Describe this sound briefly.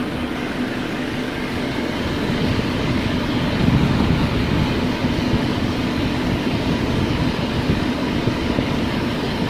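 Steady hum of a running liquid-cooled desktop PC's fans and water-cooling pump, with one constant mid-low tone.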